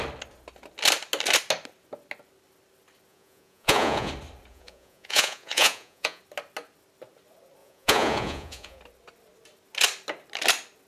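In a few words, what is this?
shotgun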